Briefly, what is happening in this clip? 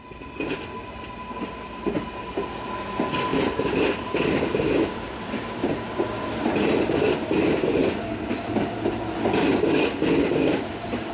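R143 New York subway train pulling out and passing close by.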